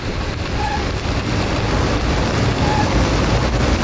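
Road traffic at a busy intersection: a steady noise of passing cars, growing slightly louder.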